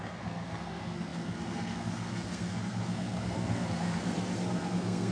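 An engine running at a steady pitch, growing gradually louder as it comes closer.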